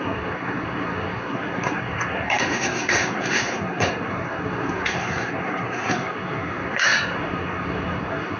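Light clicks and taps of small spoons and plastic spice containers as spices are spooned into a steel mixing bowl, about half a dozen scattered over a steady low hiss, the sharpest one about seven seconds in.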